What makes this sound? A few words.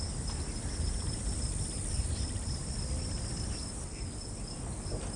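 insects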